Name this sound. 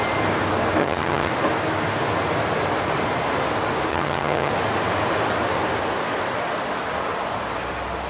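noise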